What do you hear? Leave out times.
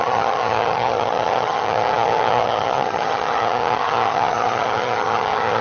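Stihl MS 381 two-stroke chainsaw running at full throttle while ripping a large log lengthwise.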